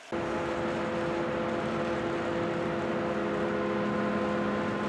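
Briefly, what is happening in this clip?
Car ferry's engines and machinery running with a steady hum and a few fixed tones, heard in several cuts.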